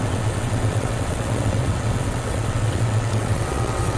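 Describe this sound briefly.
Goodman GPH1442M41 3.5-ton single-stage package heat pump running in heat mode just after its first startup: a steady low compressor hum under the airy rush of the outdoor fan with its swept-wing blades.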